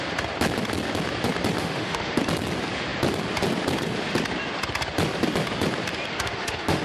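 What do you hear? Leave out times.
Aerial fireworks shells bursting overhead in a dense, continuous barrage: loud, rapid, overlapping bangs with no pause between them.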